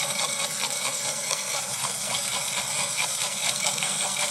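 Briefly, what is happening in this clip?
LEGO Power Functions electric motor switched on and running steadily, spinning the rubber-tyred wheels against the turning disc of a LEGO Technic disc CVT: a steady whirring whine with a fast buzzy rattle from the plastic gearing.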